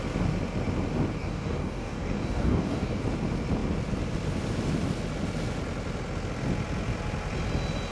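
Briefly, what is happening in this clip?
Diesel engines of an excavator and tractors running steadily, with seed potatoes pouring out of a bulk bag into a potato planter's hopper.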